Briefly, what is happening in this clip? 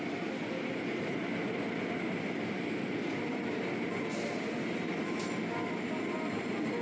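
Automatic car wash running over the car, heard from inside the cabin: water spray and cloth brushes make a steady rushing noise.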